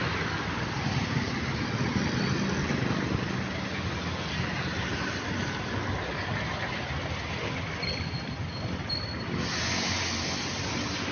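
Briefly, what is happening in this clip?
Road traffic on a busy city road: the steady rumble of passing vehicles' engines and tyres.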